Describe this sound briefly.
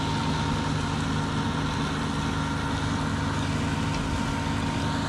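Engine and front flail mulcher of an IRUS Deltrak 2.5 remote-controlled tracked slope mower, running steadily as it mulches tall grass.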